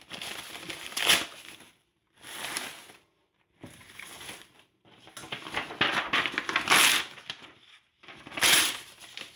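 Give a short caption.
Newsprint and sheets of office paper being crumpled and torn by hand close to the microphone. It starts nearly quiet.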